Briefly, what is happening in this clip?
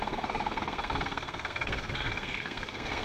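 Sikorsky UH-60 Black Hawk helicopter flying low overhead, its four-bladed main rotor beating rapidly and steadily over the whine of its turbine engines.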